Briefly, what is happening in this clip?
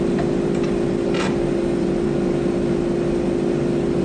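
A steady machine hum, with scattered light metallic clinks and taps of hand tools working on the front steering linkage.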